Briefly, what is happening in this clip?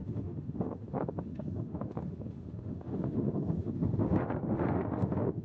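Wind buffeting a phone's microphone in uneven gusts, with scattered small knocks.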